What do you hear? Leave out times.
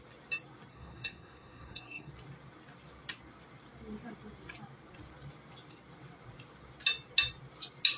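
Spoons clinking and scraping against plates during a meal.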